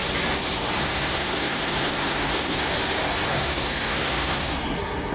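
Compressed-air paint spray gun with a gravity-feed cup hissing steadily as it sprays paint. The hiss cuts off suddenly about four seconds in when the trigger is released.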